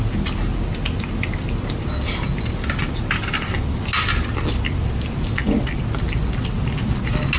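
Cat chewing wet food: a run of faint, soft clicks and smacks that grows busier about two seconds in, with one sharper click a little under four seconds in.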